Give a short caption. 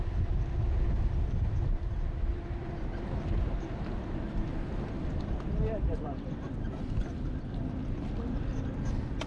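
Wind buffeting the microphone of a camera on a moving bicycle, with a steady hum running underneath that drifts slightly in pitch.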